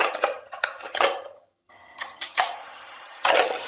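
A quick run of sharp mechanical clicks and clacks, a few more clicks after a short pause, then a steady hiss that comes in about three and a half seconds in.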